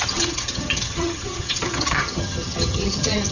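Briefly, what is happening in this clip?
Chopped onion and minced garlic sizzling as they fry in hot oil in a nonstick pot.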